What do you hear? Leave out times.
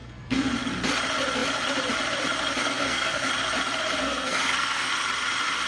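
Electric scooter's motor and chain drive spinning the raised rear wheel with no load.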